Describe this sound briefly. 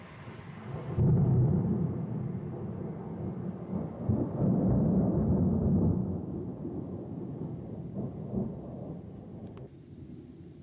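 Thunder from nearby lightning, two long rolls.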